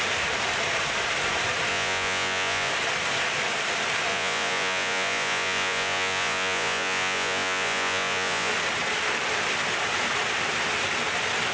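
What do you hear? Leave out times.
Falling water from an ornamental waterfall, a curtain of streams splashing into a pond, making a loud, steady rush.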